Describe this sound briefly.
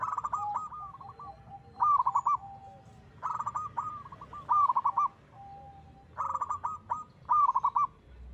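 Zebra dove (perkutut) cooing.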